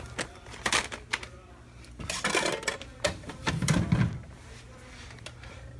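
A hand handling a plastic portable CD boombox: a run of sharp plastic clicks and knocks with some rubbing, and a dull thump about three and a half seconds in. The rest is quiet apart from a faint low hum.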